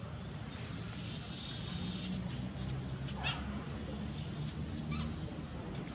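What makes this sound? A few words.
animal calls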